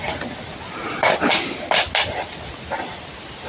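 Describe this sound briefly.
A few short, sharp clicks.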